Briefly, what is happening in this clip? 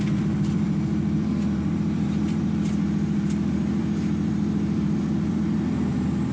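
Cummins ISL diesel engine of a 2009 Nova Bus LFS heard from inside the cabin.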